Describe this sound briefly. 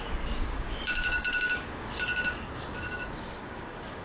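Smartphone alarm going off: two bursts of rapid high-pitched beeps, with quieter single beeps between them, over a steady background hiss.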